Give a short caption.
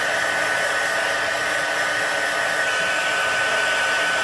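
Embossing heat tool blowing steadily with a thin high whine, drying watercolour-washed cardstock.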